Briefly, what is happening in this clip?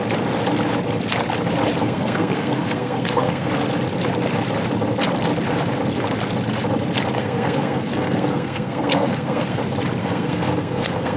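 A small boat's motor running steadily over open river water, with light splashing of water.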